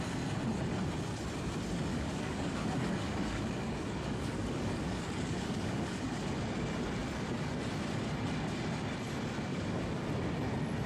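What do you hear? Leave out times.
A long freight train of covered wagons rolling past at close range, its wheels rattling and clattering steadily over the rails.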